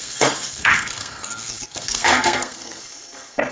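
Pool balls knocking on the table after a cut shot: a sharp click about half a second in as the cue ball meets the object ball, then a further knock and a cluster of knocks a little later as balls strike the cushion and the object ball drops into the corner pocket.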